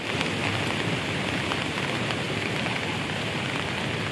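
Steady rain falling outdoors: an even hiss with faint scattered drop ticks. The sound drops out for a split second right at the start.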